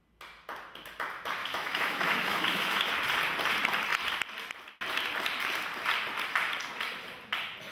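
Audience applauding, starting about half a second in, with a brief break about four and a half seconds in and fading out near the end.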